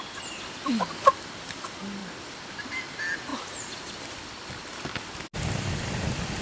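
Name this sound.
campfire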